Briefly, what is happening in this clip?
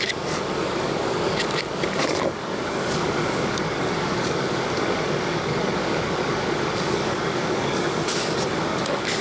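Steady rushing noise inside a running car's cabin, with a few short knocks and rubs as a phone is handled against the dashboard.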